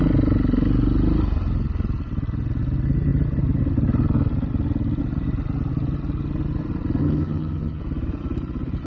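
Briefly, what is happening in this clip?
Husqvarna dirt bike engine running under way, its pitch rising and falling with the throttle, with a few short knocks and rattles from the bike over rough ground.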